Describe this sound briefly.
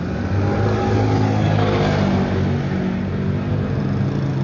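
City street traffic with two road vehicles passing close by.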